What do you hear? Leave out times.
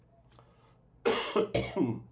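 Light computer keyboard keystrokes.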